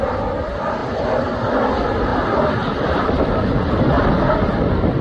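Embraer E190 regional jet's turbofan engines at approach power on final approach with gear down: a loud, steady jet noise that gets a little louder near the end.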